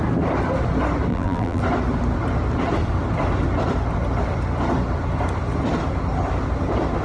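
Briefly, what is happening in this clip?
Diesel railcar running along the track, heard from inside: a steady rumble with irregular clicks of the wheels over rail joints.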